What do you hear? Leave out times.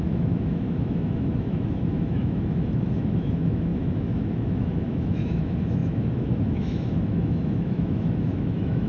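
Steady cabin roar of an Airbus A350-1000's Rolls-Royce Trent XWB engines and the airflow, heard from inside during the climb.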